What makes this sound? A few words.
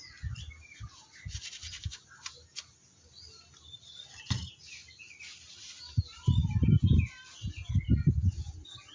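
wiping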